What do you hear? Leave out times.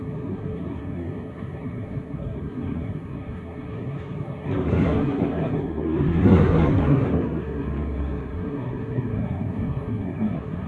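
Interior of a moving New Flyer transit bus: the engine and drivetrain drone steadily under road noise, the pitch shifting as the bus changes speed.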